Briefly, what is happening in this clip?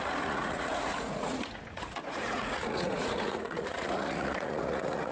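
Skateboard wheels rolling over stone paving slabs, a steady rough rumble, broken a few times by sharp clacks of the board hitting the ground.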